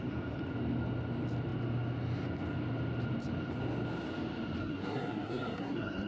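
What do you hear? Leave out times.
R179 subway train approaching through the tunnel and pulling into an underground station: a steady rumble of wheels on rail with a steady high whine above it.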